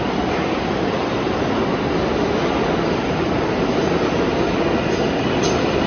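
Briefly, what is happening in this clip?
New York City subway train on the Lexington Avenue line running along the platform.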